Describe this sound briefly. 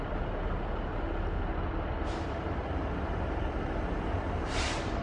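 A Class 66 diesel locomotive approaching, its two-stroke V12 diesel engine throbbing steadily. Two short hisses of air cut through.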